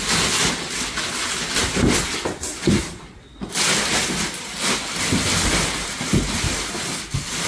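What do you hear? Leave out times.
Plastic wrapping crinkling and rustling as it is pulled and torn off a packed item, in three spells with short pauses between, and a few knocks along the way.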